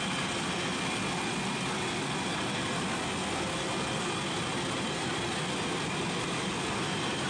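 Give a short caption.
Kubota DC-105X combine harvester running while it harvests rice: a steady mix of engine and threshing-machinery noise.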